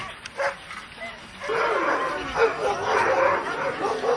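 Sled dogs barking: single short yips about every half second, then from about one and a half seconds in, many dogs yelping and whining at once.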